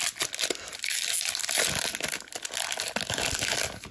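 Foil wrapper of a Pokémon booster pack being torn open and crinkled: a dense, crackling rustle that stops abruptly about four seconds in.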